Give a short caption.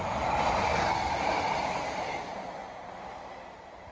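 A train passing by.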